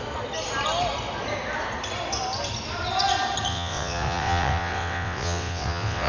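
Basketball game sounds in a school gym: the ball bouncing on the hardwood court, short sneaker squeaks, and spectators' voices, all echoing in the large hall.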